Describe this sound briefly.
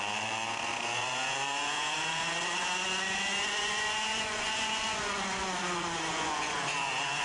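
IAME X30 Junior 125 cc single-cylinder two-stroke kart engine heard onboard at racing speed.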